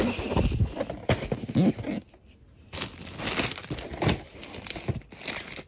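A crinkly plastic LEGO polybag and cardboard set boxes being handled and moved about, in two spells of rustling and crinkling with a short quiet gap between them.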